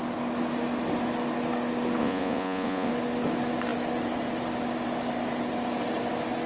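A steady machine hum at two low pitches over an even hiss, with a few faint ticks.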